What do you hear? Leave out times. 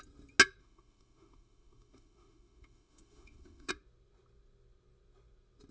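A tipping bucket rain gauge's bucket assembly tipping over on its pivot.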